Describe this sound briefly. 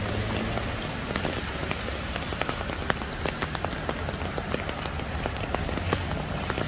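Steady rain falling on wet pavement, a dense patter of drops over an even hiss.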